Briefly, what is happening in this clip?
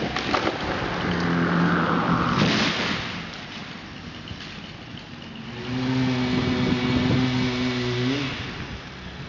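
An engine running at a steady pitch in two spells.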